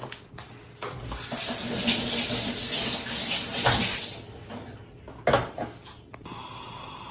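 A kitchen tap runs for about three seconds, starting about a second in, with a few light knocks before it and a louder clunk about five seconds in.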